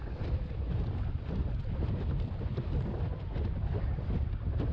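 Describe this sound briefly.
Wind buffeting the microphone over the rush and splash of water along a windsurf board's hull as it sails at speed.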